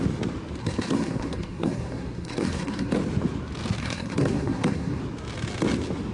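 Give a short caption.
Aerial fireworks launching and bursting in quick succession.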